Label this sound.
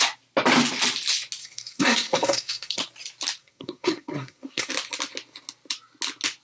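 foil wrapper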